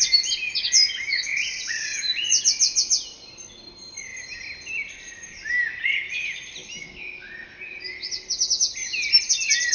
Mont-Saint-Guibert, Belgique - Birds on the early morning
Birds singing on the early morning. Spring is a lovely period for birds.
Common chaffinch, blackbird, greenfinch, european robin, and great tit.